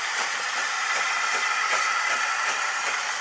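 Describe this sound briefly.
Small steam tank locomotive pulling away, with a steady hiss of escaping steam and a run of quick, regular beats that fade as it moves off.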